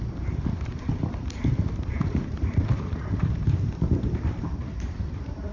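Horse cantering on soft dirt arena footing: a run of dull hoofbeats, loudest a few seconds in as it goes over a jump, then fading as it moves away.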